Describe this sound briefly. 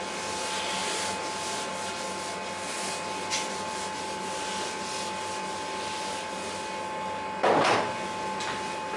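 Whiteboard eraser rubbing across a whiteboard in repeated wiping strokes, wiping off marker writing, over a steady faint electrical hum.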